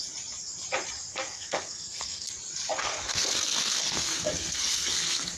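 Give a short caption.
A steady high-pitched insect sound with scattered clicks and leaf rustling as a hand works among the branches.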